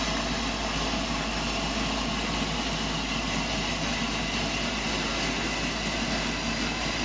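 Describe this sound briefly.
Steam locomotive, an LMS Black 5, hissing steadily while standing on a turntable being turned, with a low rumble beneath.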